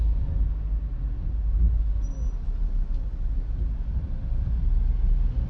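Car engine and road noise heard from inside a moving taxi's cabin: a steady low rumble.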